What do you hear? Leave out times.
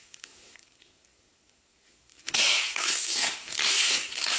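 Hands squeezing, stretching and kneading a large lump of thick slime, giving sticky squishing and crackling sounds.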